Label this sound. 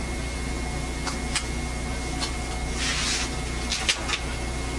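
masking tape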